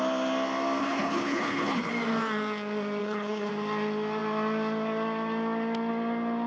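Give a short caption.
Rally car engines driven hard on a tarmac stage, among them a Renault Clio and a Ford Fiesta. The engine note climbs with the revs and drops abruptly at each of several gear changes.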